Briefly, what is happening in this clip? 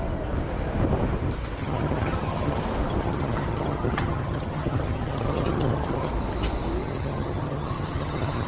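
Steady wind rumble on the microphone mixed with tyre and city traffic noise while riding a Ninebot electric scooter along a street bike lane.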